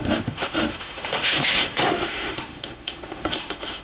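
Light rubbing, scratching and small clicks as hands press and shift a thin, taped wooden veneer piece against the edge of a wooden bass guitar body, with a brief louder rustle about one and a half seconds in.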